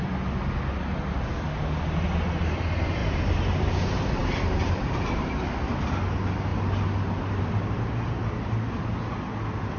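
City street traffic: a motor vehicle engine running close by with a steady low hum over continuous road noise.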